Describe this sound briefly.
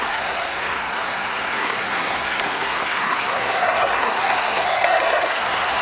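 Opera-house audience applauding steadily during a curtain call, with voices calling out here and there over the clapping.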